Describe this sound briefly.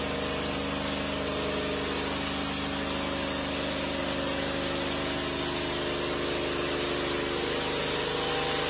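Diesel engine of a portable band sawmill running steadily while the band blade cuts through a squared log, its mid-pitched tones wavering as the blade takes load.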